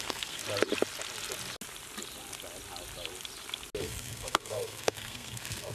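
Pork rib pieces deep-frying in hot oil in a wok: a steady sizzle with sharp crackles and pops scattered through it.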